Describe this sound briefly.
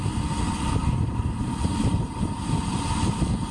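Steady wind noise on a bicycle-mounted action camera's microphone during a fast downhill ride, with a thin steady high tone over it.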